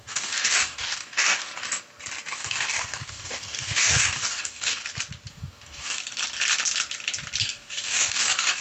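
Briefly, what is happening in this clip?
Crinkling and rustling of a clear plastic bag of Lego parts, with irregular small clicks of plastic bricks being handled.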